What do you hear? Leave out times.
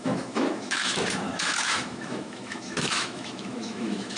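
Kittens batting at a pink plastic ball toy dangling from a wand's string, making scattered light clicks and brief rattles.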